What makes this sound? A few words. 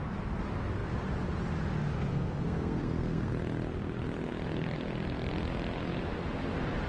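vehicle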